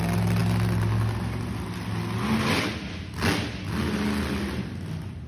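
Monster truck engine revving hard: a steady held rev for about two seconds, then sharp throttle blips, with a sudden loud bang about three and a half seconds in.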